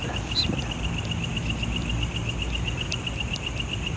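An insect chirping steadily in rapid, even pulses, about ten a second, with faint scattered ticks of other night insects above it and a low rumble underneath.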